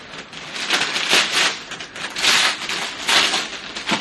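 Wrapping paper crinkling and tearing in several rustling bursts as a rolled-up present is unwrapped by hand.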